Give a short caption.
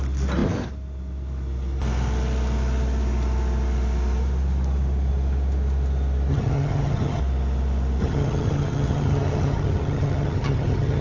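Hitachi tracked excavator's diesel engine running steadily, with about five sharp knocks as heavy logs are set and shoved onto a steel trailer and into a truck by the bucket and thumb.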